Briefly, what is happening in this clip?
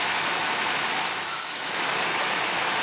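Diesel engine of a heavy off-road logging truck running as it pulls its log trailer.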